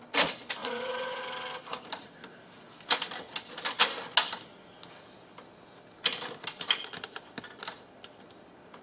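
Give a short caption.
Epson Artisan 700 inkjet printer printing a page after Start is pressed. Short motor whirs alternate with a series of sharp mechanical clicks as the paper is fed through.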